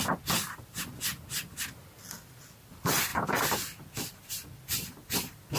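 Paintbrush bristles sweeping back and forth over paper and card in quick strokes, about three a second, brushing off loose mica powder. There is a short pause, then a louder, longer sweep about halfway through.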